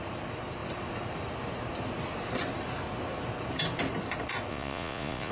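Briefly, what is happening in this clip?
Scattered light metallic clicks and taps, a few at a time with pauses between, from small screws and metal plates being handled and fitted while the extension plate is fastened to the punch module's back plate with Allen screws.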